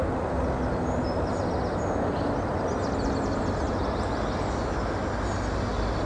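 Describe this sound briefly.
Irish Rail 22000 class diesel multiple unit running on its underfloor diesel engines as it draws slowly into the platform and nearly stops: a steady low rumble with a hum. Birds chirp now and then.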